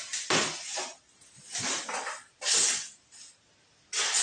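Handling noise from a hand-built RC model plane's airframe as it is lifted and turned in the hands: about five short, irregular hissing rustles with quiet gaps between them.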